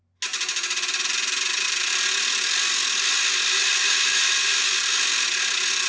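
Orchestral crank ratchet (Ratsche) with a wooden resonance box, its crank turned steadily. The tongues snap over the cogwheel in a loud, continuous rapid clatter that starts about half a second in.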